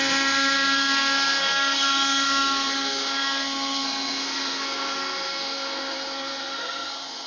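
Homemade helicopter's motor running at a steady, unchanging pitch: a continuous whine with many overtones that starts abruptly and slowly eases in loudness.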